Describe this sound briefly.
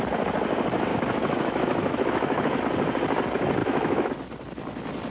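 Helicopter overhead, its rotor and engine running in a loud, steady noise.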